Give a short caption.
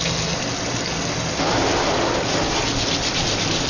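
Shells clacking against each other and against a plastic basket and steel trays.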